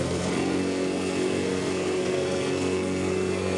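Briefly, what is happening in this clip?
Jabiru LSA 55 light aircraft's engine and propeller, heard from inside the cockpit, running steadily.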